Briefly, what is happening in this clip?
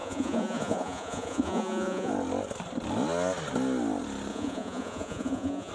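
Enduro dirt bike engine revved in repeated short bursts, its pitch rising and falling again and again, as the rider throttles through a rocky, technical trail.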